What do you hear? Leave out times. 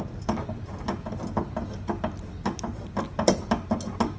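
Hand screwdriver turning a screw through a metal TV wall-mount bracket into the back of a flat-screen TV, making a quick, uneven run of small clicks and ticks.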